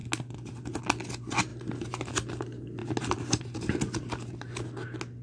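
A folded paper instruction leaflet being unfolded by hand: irregular crisp rustling and crinkling of paper, which dies away about five seconds in. A steady low hum runs underneath.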